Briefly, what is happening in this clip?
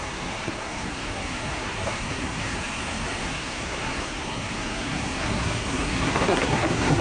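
Strong gusty wind buffeting a polycotton (TC) tent, with the fabric flapping and several sharp snaps.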